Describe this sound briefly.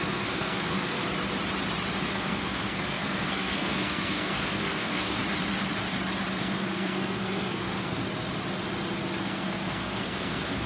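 GOLDFIST rug washing machine running: a steady hiss of its water sprays and brushes over a low hum from its electric gear motors.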